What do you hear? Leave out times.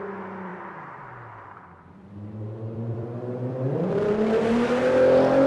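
Mercedes W220 S320's V6 through an MEC Design 'Earthquake' aftermarket exhaust, accelerating hard in a drive-by.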